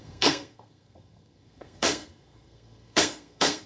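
WE Baby Hi Capa 3.8 gas blowback airsoft pistol firing four sharp single shots at uneven intervals, the last two close together. It wears a mock silencer that does not quieten the shots, because the blowback action makes much of the noise.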